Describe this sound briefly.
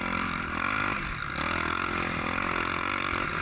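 Sport quad's engine being ridden hard, heard close up from a camera on the quad: the pitch rises and falls over and over as the throttle is opened and closed. A few sharp knocks sound over the bumps.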